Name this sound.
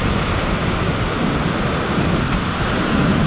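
wind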